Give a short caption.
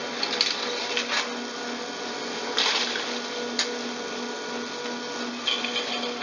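Drive machinery of an old short-bar surface ski lift running: a steady low hum that pulses at an even rate, with scattered clicks and clatters from the moving parts.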